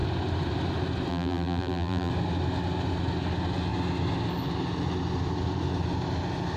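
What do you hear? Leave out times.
Rice combine harvester's engine running steadily under load.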